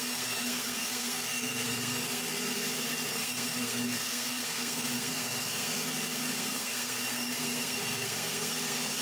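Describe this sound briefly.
Rat Rig V-Core 3 3D printer printing at high speed: its cooling fans give a steady high whine, and the stepper motors buzz in shifting tones as the print head moves rapidly back and forth.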